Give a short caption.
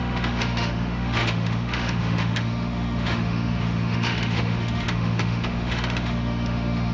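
John Deere mini excavator's diesel engine running steadily under load while the bucket digs a trench, with scattered sharp cracks and scrapes as the bucket tears through sod and soil.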